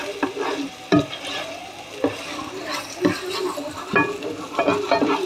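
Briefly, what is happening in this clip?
A black slotted nylon spoon stirring and scraping chopped onion and garlic around a nonstick pan, with irregular clicks and knocks against the pan over a light sizzle of the aromatics frying in oil.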